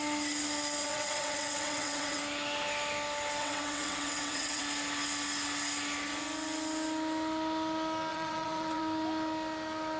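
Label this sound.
fly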